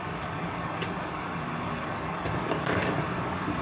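Glass pot lid set down onto a wide pan of simmering stew: a light tap and then a sharp clack of the lid's rim on the pan about three seconds in. Before it, a few faint taps of a wooden spatula against the pan over a steady hiss.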